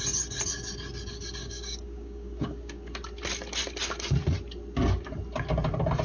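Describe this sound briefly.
CPM 3V steel knife blade stroked back and forth on a Shapton Pro whetstone, a steady gritty scraping as the convex bevel of this very wear-resistant steel is worked.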